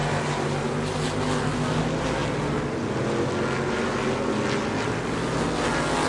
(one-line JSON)
{"title": "Hudson Speedway - Supermodified Practice", "date": "2022-05-22 12:29:00", "description": "Practice for the SMAC 350 Supermodifieds at Hudson Speedway", "latitude": "42.81", "longitude": "-71.41", "altitude": "67", "timezone": "America/New_York"}